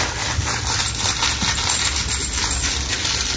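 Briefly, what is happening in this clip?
Six-week-old West Highland white terrier puppies scuffling right at the microphone: steady crinkling and rustling with many small clicks and knocks.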